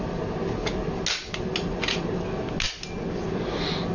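Two sharp metallic clacks about a second and a half apart, with a few faint clicks of handling around them: the slides of two unloaded striker-fired pistols, a CZ P-10 C and a Heckler & Koch VP9, snapping forward as they are released from slide lock.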